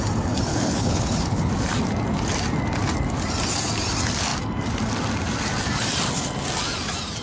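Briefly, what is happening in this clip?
Axial SCX24 1/24-scale micro RC crawler driving over rocks and dry leaves close by: its small electric drivetrain whirs while the tires crackle and scrape on leaves and stone.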